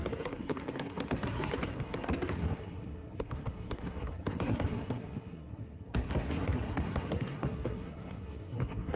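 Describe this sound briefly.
Aerial fireworks display: a dense, continuous run of bangs and crackling.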